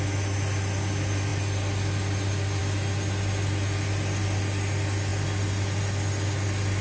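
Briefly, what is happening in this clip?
Hawker Siddeley Nimrod's auxiliary power unit running steadily, heard inside the cockpit as a constant low hum under a high turbine whine.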